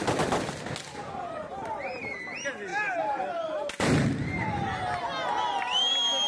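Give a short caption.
Batteria alla bolognese ground firework: a long chain of firecrackers going off in a dense, rapid crackle like machine-gun fire.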